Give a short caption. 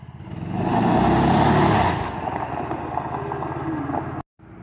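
Duromax 440 single-cylinder small engine driving a go-kart-powered pickup truck: it runs as the truck pulls away over gravel. After a cut.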